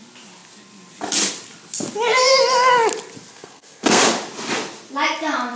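A child's voice making a long, wavering, drawn-out cry, with a shorter vocal sound near the end. A sudden, loud rush of noise comes about three and a half seconds in.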